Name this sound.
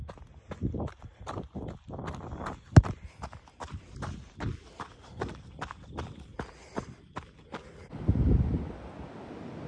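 footsteps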